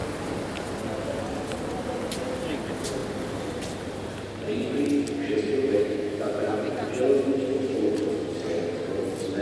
Bratislava hl.st, Námestie Franza Liszta, Bratislava-Staré Mesto, Slovakia - Pouliční hudebník v hale hlavného nádraží
Další nádražní ambient po dvou letech.
Bratislava, Slovensko, 16 February 2022, ~16:00